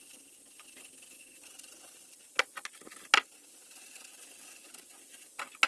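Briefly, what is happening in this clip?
Scattered sharp clicks and light taps over a faint steady hiss as a finish brush works over a burl bowl on a stopped lathe, the bowl turned by hand between strokes.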